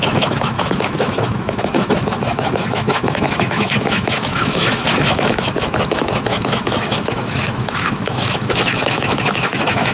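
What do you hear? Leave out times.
A utensil clicking and scraping against a mixing bowl while stirring a thick cream mixture.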